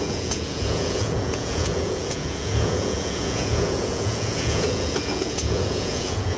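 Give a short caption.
Steady, loud press-shop machinery noise: heavy industrial presses and their drives running, with scattered metallic clanks and knocks throughout.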